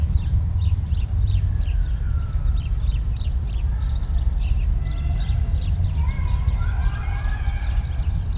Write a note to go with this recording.
place revisited, on a sunny early autumn Sunday, kids playing, early afternoon ambience at Gropiushaus, (Sony PCM D50, DPA4060)